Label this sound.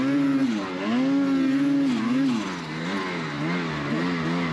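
snowmobile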